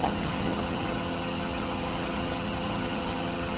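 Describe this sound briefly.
Steady electrical mains hum with faint background hiss and a few faint clicks.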